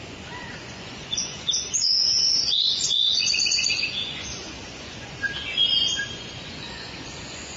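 Small birds chirping and twittering in high, quick calls: a cluster of chirps starting about a second in and lasting some three seconds, then a shorter burst around six seconds, over a faint hiss.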